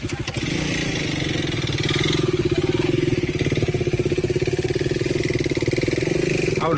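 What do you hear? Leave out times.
Motorcycle engine running at a steady idle, its firing pulses even and unbroken.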